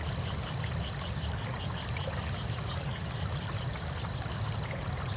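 Steady, quiet wash of flowing river water, with a faint thin high tone pulsing softly above it.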